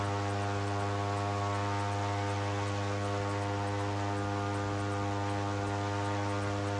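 Airboat engine and propeller running at a steady speed: a loud, unchanging drone.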